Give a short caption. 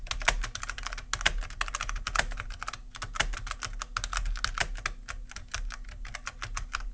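Continuous fast typing on the Apple IIc computer's built-in mechanical keyboard: a dense stream of key clicks and keycap clacks with only brief pauses.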